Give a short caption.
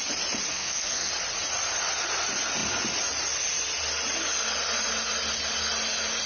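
A steady, loud high-pitched hiss that does not change.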